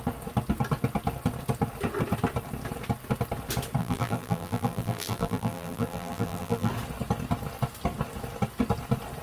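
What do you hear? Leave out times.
Thick sweet-and-sour sauce with pork and pineapple bubbling at a simmer in a frying pan, a rapid, irregular run of low pops and plops with a steady hum beneath.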